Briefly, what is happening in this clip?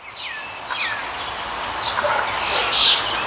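Many birds chirping rapidly in quick overlapping calls, over a steady rush of running water.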